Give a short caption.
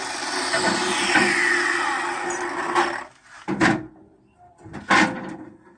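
Handheld angle grinder cutting a tile.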